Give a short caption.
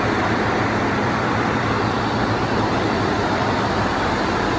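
Steady loud din of a ship's engine room: machinery running continuously, with a constant low hum under an even noise.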